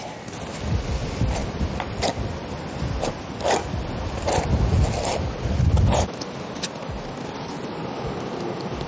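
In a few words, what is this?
trowel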